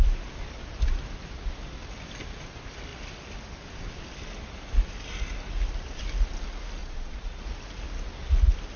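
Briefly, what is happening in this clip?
Wind rumbling on the camera's microphone in gusts, with a few dull thumps.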